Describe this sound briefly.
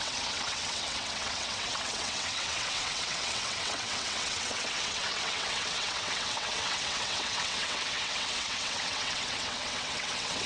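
Chicken deep-frying in a wok of hot oil: a steady, loud sizzle that does not let up.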